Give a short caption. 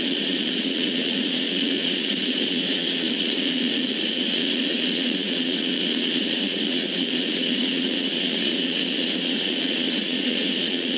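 Freight train of loaded crude-oil tank cars rolling steadily past, led by two GE ES44 GEVO diesel locomotives, with a constant rumble and rail noise. A Nathan K5HLL air horn sounds over it.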